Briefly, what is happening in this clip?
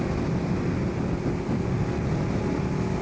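Motorcycle engine running as the bike pulls away and cruises.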